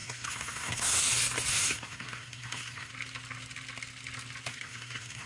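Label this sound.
liquid nitrogen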